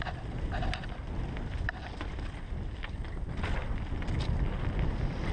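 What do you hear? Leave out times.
Wind buffeting the microphone of a helmet-mounted camera on a fast mountain-bike descent, a steady loud rumble. Over it, the bike's chain and frame rattle in scattered sharp clicks on the rough trail.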